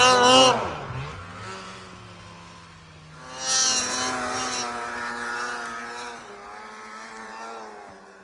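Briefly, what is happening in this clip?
Snowmobile engines revving hard and easing off again and again as the sleds ride through deep powder. The pitch rises and falls in repeated surges, with a hiss of snow behind it.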